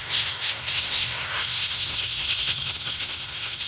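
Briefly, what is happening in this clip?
Compressed-air blow gun blasting dirt and grime out of an electrical connector: five hissing blasts.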